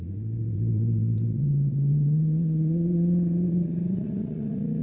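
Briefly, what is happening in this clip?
BMW E39 540i's 4.4-litre V8 running with no exhaust past the primary catalytic converters, heard from inside the cabin.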